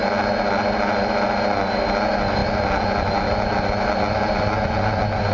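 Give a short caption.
Homemade quadcopter's electric motors and propellers, heard from the GoPro mounted on it, humming steadily in flight.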